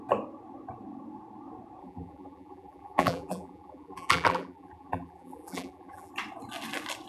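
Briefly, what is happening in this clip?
Clear cellophane wrap being torn and crinkled off a boxed tea set: irregular crackles and rustles, over a steady low hum.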